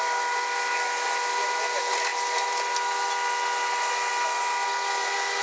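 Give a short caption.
Steady, loud rushing hiss of fire-hose water streams, with several steady whining tones from fire engines running their pumps.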